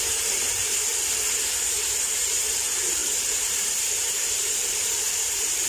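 Steady sizzling of chopped vegetables and egg stir-frying in hot oil in a pan, an even high hiss.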